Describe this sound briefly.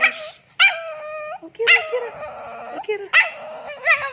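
Shih Tzu whimpering and yelping in labour.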